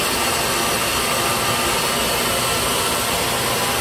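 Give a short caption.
Electric mixer running steadily at speed, whipping heavy cream: an even motor whir with a hiss that does not change.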